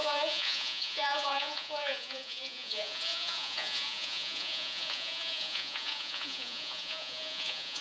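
Potato fries deep-frying in hot oil in a metal pan, a steady crackling sizzle with many small pops as a spatula stirs them. Two brief squealing tones stand out above the sizzle in the first two seconds.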